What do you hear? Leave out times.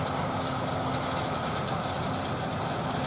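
John Deere 9570 STS combine running steadily while harvesting corn, heard from across the field, with a steady engine and machine hum.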